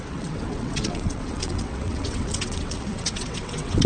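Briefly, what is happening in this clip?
Rain pattering.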